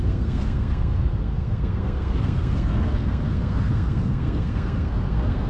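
Steady wind buffeting the microphone, over the wash of choppy sea water.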